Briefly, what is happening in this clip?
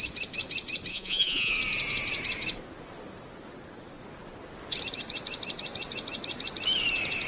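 Eagle calls repeating in a loop.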